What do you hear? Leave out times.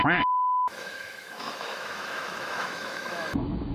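Cruiser motorcycle engine running steadily at highway speed, loud and deep, with wind noise on the helmet microphone.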